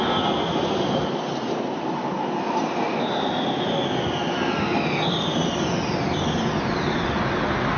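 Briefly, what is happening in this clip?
Alstom Citadis tram pulling in and slowing to a stop, its electric drive whining in several high tones that fall in pitch as it brakes, over a steady rolling rumble.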